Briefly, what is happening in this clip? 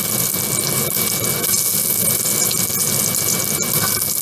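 Bacon strips sizzling steadily in a frying pan, with occasional light clicks of a metal fork turning them against the pan.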